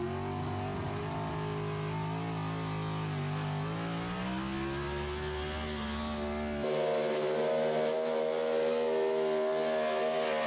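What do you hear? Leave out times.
Pro Stock 4x4 pulling truck's engine at high revs under full load, hauling the sled.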